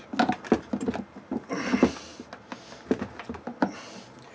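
Irregular hard-plastic knocks and clicks with short bouts of rubbing, from a windshield washer pump motor being worked out of its rubber seal in a plastic washer fluid reservoir.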